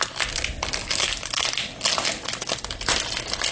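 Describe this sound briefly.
Crinkling plastic wrapper of a Magic: The Gathering collector booster pack being torn open and handled, with many sharp crackles.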